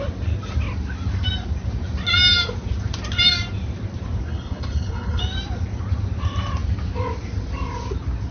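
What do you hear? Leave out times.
Sphynx kittens mewing again and again in short, high-pitched calls, some rising in pitch.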